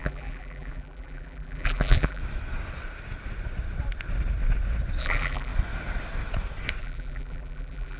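Wind buffeting the camera microphone over surf washing up the beach, with a cluster of sharp knocks about two seconds in and a few lighter clicks later.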